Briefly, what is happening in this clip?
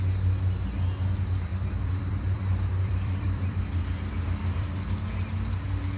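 A boat motor running steadily, a low even hum.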